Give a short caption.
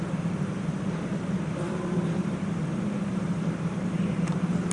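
Steady low mechanical hum, unchanging throughout.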